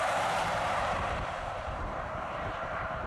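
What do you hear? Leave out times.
A motor passing by.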